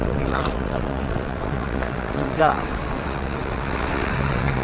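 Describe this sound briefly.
Wind rushing over the microphone with the low, steady rumble of a motorcycle riding along a road.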